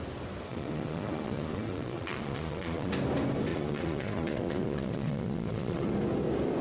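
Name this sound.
soil mixing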